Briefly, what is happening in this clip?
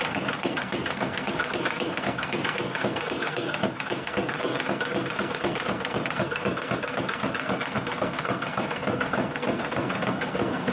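Mechanical power hammer pounding a red-hot white steel chef's knife blank in a fast, even run of blows, forging the blade to shape.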